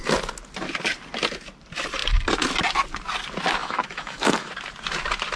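Footsteps crunching and scuffing on dry, gravelly desert dirt, an irregular run of short crunches.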